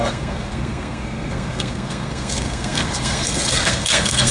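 Wooden boards clattering and knocking as they are lifted and shifted by hand, a few scattered knocks with the loudest about four seconds in, over a steady low hum.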